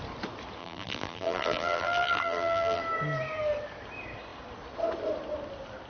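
A rooster crowing: one long call starting about a second in and lasting over two seconds, sagging in pitch at the end, then a fainter drawn-out crow near the end. Two sharp clicks or taps fall around the first crow, the first of them the loudest sound.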